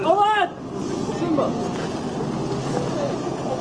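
A loud whoop about half a second in, then a steady rumble of a Dodge Caravan minivan's engine idling under people's chatter, with a laugh near the end.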